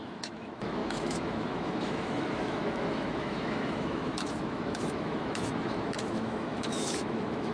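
A metal spoon stirring yogurt and greens in a stainless steel bowl, with short sharp clinks of spoon against steel. Under it a steady rushing noise comes in suddenly about a second in and is the loudest sound.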